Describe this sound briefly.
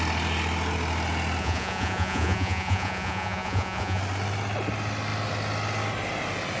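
New Holland 3630 tractor's diesel engine running steadily under load while pulling a land leveller.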